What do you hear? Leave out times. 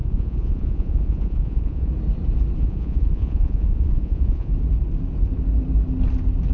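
Inside the cabin of a Boeing 737-800 rolling out on the runway after landing: a heavy, steady low rumble of the wheels and engines.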